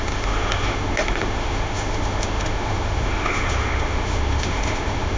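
Hard plastic parts of a Jetboil Minimo stove (lid and pot stand) being handled: a couple of sharp clicks about a second in, then a few faint ticks, over a steady low hum.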